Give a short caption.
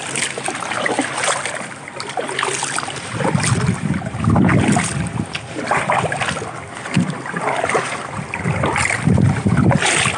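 Double-bladed kayak paddle strokes in the water: irregular splashing and dripping as the blades dip and lift.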